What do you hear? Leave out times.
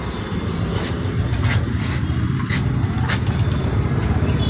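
A small engine running steadily with a fast low throb, with a few sharp clicks over it.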